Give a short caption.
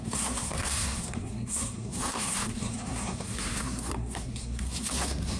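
Paper rustling as junk journal pages and loose paper slips are turned over and handled, in a string of short, crisp rustles and flicks, over a faint steady hum.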